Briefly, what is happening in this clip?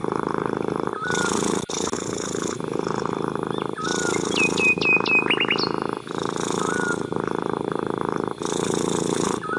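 Domestic cat purring steadily and loudly, close up, with a brief break at each breath.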